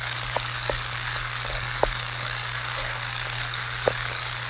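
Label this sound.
phone handling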